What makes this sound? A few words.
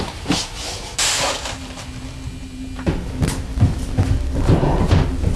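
knocks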